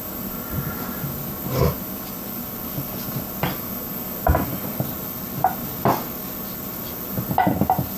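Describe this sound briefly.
Scattered clinks and knocks of metal engine parts being handled and set down on a workbench: a Saab B234 timing cover and its oil-pump pieces.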